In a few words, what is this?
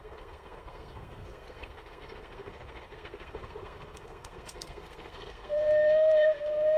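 steam locomotive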